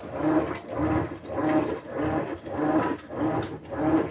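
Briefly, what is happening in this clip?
Whirlpool Xpert System Smart Load top-loading washer agitating a load in water.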